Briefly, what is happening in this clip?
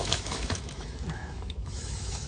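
Paper sandwich wrapper rustling and crinkling as a sub is handled and turned over.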